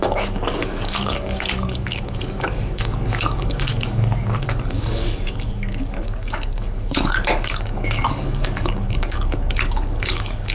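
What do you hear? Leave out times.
A person chewing and biting mutton curry and rice eaten by hand, with many small mouth clicks and smacks throughout, over a steady low hum.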